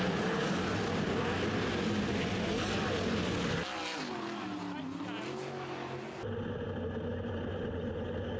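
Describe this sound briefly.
Sprint car's 410 V8 heard from the onboard camera, running hard at race speed with wind and dirt noise.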